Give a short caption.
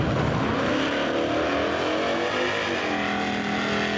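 Two drag-racing cars launching side by side at full throttle and accelerating away down the strip.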